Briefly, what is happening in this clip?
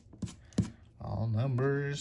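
A coin scraping the scratch-off coating from a paper lottery ticket in quick, repeated rubbing strokes.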